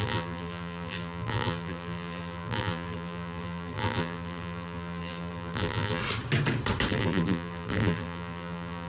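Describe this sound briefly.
Sharp plastic taps and knocks of a spatula and pitcher as thick soap batter is scraped out into a mold.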